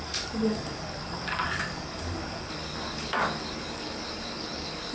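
Steady chorus of crickets and other insects, with one chirping in an even, rapid pulse from about halfway through. A few sharp clicks cut across it, the loudest a little after three seconds in.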